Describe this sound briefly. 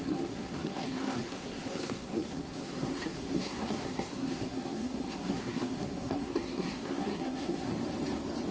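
Bulk cooking at a large pot: a steady low rumble with faint sizzling, broken by scattered light clinks and knocks of utensils, a few of them sharper.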